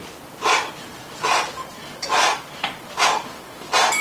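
A person breathing out hard in rhythm during fast cardio exercise: four short, forceful exhalations about a second apart, with faint clicks between them.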